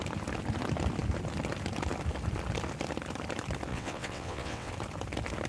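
Heavy rain falling on a tent, a steady downpour with many small drop hits close by.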